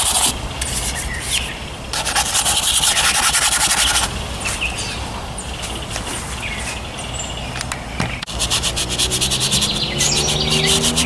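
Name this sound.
paintbrush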